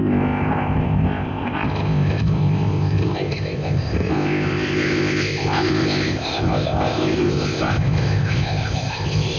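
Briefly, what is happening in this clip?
Motocross dirt bike engines running and revving on the track, with people's voices talking and calling over them throughout.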